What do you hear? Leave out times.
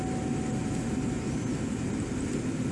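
Steady road and engine noise heard from inside a moving car.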